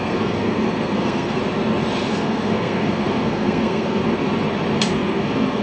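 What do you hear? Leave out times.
A steady hum and hiss of machine-like background noise with no voice, growing slightly louder, with a few faint clicks.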